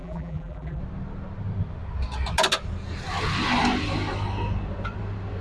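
TVS King auto-rickshaw engine running steadily as the bajaj pulls over and comes to a stop. A rushing noise swells and fades around the middle.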